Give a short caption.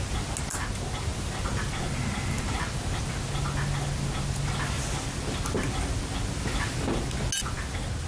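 Sharp, isolated clicks of a flat hobby blade being pressed through the attachment points of a photo-etched metal fret to free a small part.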